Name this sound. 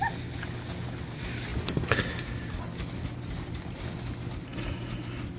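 puppy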